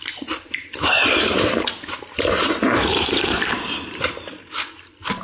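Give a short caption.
People slurping thin noodles and broth from bowls of chicken ginseng soup.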